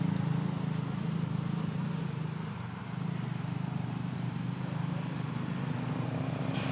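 A steady low motor hum, with a short burst of noise about six and a half seconds in.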